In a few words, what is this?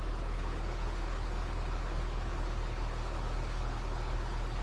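diesel engine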